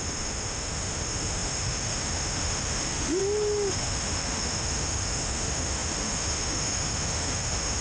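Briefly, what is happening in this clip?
Rushing waterfall water, slowly growing louder, under a steady high insect buzz.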